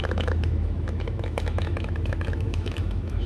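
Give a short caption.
Fingernails and fingertips tapping quickly on a hard perforated object as a string of light clicks.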